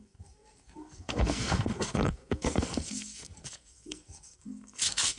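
Paper crinkling and rustling as it is handled and folded, a two-second burst of crackles starting about a second in and a shorter one near the end.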